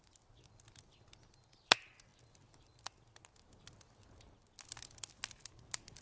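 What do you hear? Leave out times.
Wood bonfire of split logs crackling.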